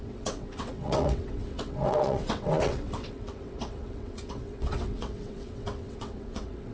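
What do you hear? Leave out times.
Grocery items handled and set down on a hard floor: scattered light clicks and knocks.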